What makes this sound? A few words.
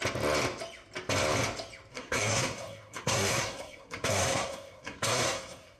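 hydraulic press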